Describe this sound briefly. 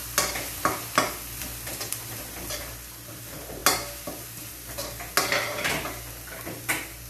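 Minced garlic sizzling in hot oil in a metal wok, with a spatula scraping and knocking against the pan as the garlic is stirred.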